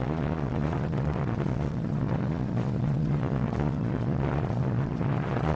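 A ferry's engines droning steadily on a low, even hum. Wind buffets the microphone on the open deck.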